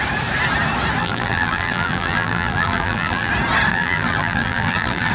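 A large flock of snow geese flying overhead, calling all at once: a dense, steady chorus of many overlapping calls.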